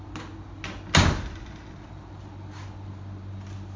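A single loud, sharp knock about a second in, like a door shutting, after two lighter clicks, over a steady low hum.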